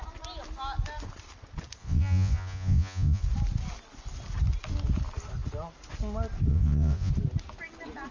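A paint horse walking at a slow walk with a child on its back, its hooves falling softly on grass. Two stretches of loud, irregular low rumble come about one and a half seconds in and again near the end, and faint voices sound beneath.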